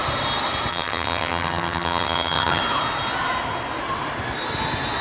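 Sports-hall hubbub during indoor volleyball play: many voices chattering, sneakers squeaking on the court floor and the odd thud of a ball being played, echoing in a large hall.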